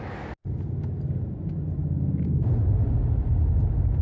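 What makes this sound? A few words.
vehicle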